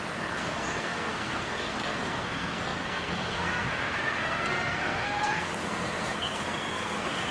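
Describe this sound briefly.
Steady din of a car assembly line: machinery, conveyors and tools running together.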